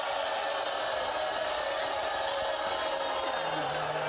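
Talk-show studio audience applauding: a steady, dense crowd noise that holds at one level throughout.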